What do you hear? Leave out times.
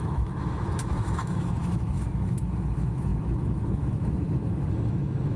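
Cabin sound beside the wing of a Boeing 737-800 with CFM56 engines during landing and runway rollout: a steady roar of engine and rumble.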